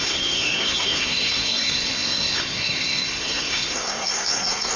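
Forest ambience with faint, scattered bird chirps; about four seconds in, a high, rapid trill of short repeated notes sets in over a thin, steady high tone.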